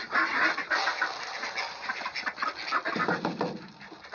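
A flock of domestic ducks quacking, many short overlapping calls that thin out and quieten after about three seconds.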